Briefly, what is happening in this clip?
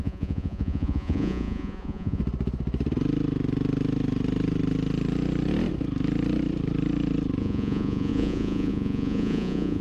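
Honda CRF450R dirt bike's single-cylinder four-stroke engine revving up and down in short throttle blips at low trail speed.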